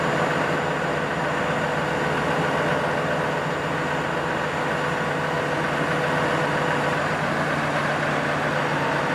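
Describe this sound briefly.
Dodge 5500 bucket truck's engine running steadily at idle while the Versalift aerial lift's boom is operated.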